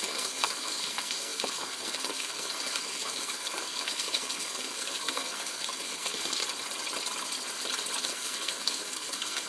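Thin stream from an open sink faucet, about 0.9 gallons a minute, pouring steadily into a nearly full plastic bucket and splashing into the water.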